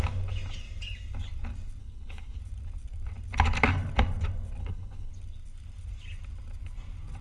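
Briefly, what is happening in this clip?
Budgerigar in a wire cage giving a few soft, scattered chirps, with occasional sharp clicks and knocks over a steady low rumble.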